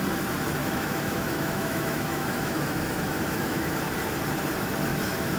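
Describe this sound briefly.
Steady cabin noise inside a jet airliner taxiing on the ground: engines running at low power and the low rumble of the airframe.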